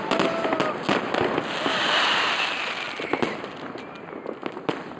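Fireworks going off: rapid overlapping bangs and cracks, with a dense crackling about two seconds in. The bangs thin out and grow quieter after about three seconds.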